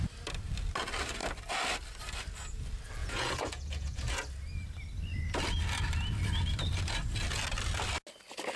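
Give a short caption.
Irregular knocks and clinks of hard objects being handled over a low rumble.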